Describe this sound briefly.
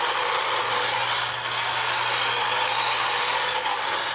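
Mini radio-controlled toy car running, its small electric drive motor and plastic gears whirring steadily.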